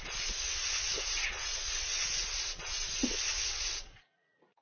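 Aerosol spray-paint can spraying paint in one continuous hiss, which cuts off sharply about four seconds in.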